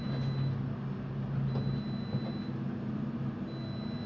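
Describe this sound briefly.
Steady low machinery hum, as of shipboard engines or generators.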